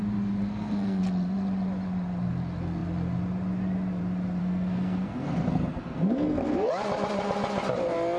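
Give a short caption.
Lamborghini supercar engines, chiefly an Aventador's V12.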